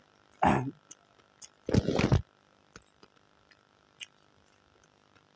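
Eating rice by hand from a steel plate: scattered faint clicks of fingers and mouth, with a short noisy burst about half a second in and a louder cluster of knocks and rustling around two seconds in.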